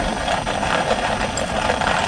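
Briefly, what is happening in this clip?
Scratchy rustling and scraping that starts and stops several times.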